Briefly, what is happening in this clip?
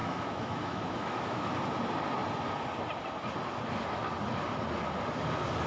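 Train noise.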